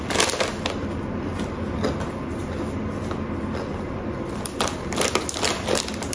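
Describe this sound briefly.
Lay's potato chips crunching as they are chewed: irregular runs of crisp cracks.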